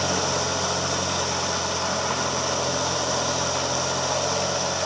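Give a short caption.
Diesel engine of a single-axle Freightliner dump truck running steadily as the truck climbs away up the hill, its low hum growing slightly fainter.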